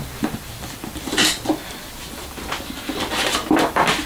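Paper dust jacket rustling and sliding as it is worked off a hardcover book, with a few soft knocks from the book being handled.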